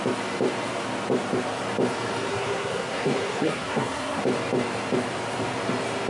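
Whiteboard marker drawing on a whiteboard: about a dozen short strokes of the tip against the board, one a little longer near the middle.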